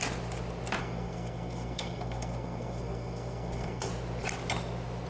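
A few short, sharp clicks and clinks of a wrench and a plastic drain pan being handled while the engine oil drain plug is undone, over a steady low hum.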